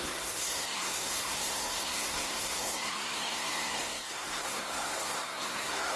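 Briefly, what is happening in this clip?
Wood lathe spinning a young oak log while a hand-held tool cuts and smooths the turning wood, throwing shavings and dust.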